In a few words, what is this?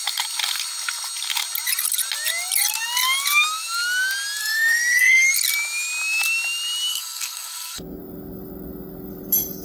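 3D printer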